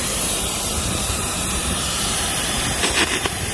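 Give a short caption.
Air carbon arc gouging on structural steel. The compressed-air jet hisses steadily through the torch while the carbon electrode's arc crackles and pops as it gouges out the weld seam so the column connection can be removed.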